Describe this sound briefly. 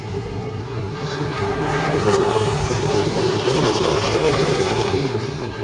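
Wingless sprint car engine on a qualifying run around a dirt oval. It rises in pitch and swells as the car accelerates down each straight.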